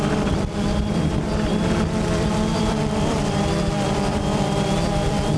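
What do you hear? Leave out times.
DJI Phantom 2 quadcopter's four electric motors and propellers buzzing in flight, heard close up from its onboard camera.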